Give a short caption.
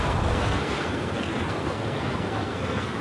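Wind buffeting the microphone and sea water rushing along the side of a sailboat under sail.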